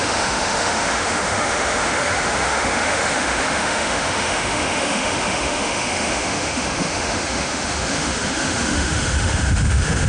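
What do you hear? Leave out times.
Shallow stream rushing over a stony bed, a steady hiss of running water.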